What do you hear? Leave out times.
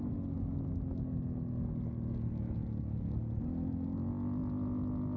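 Can-Am Renegade ATV's V-twin engine running on the trail. Its pitch drops and climbs back several times as the engine speed falls and rises with the throttle.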